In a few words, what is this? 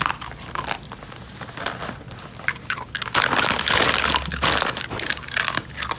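wrapping paper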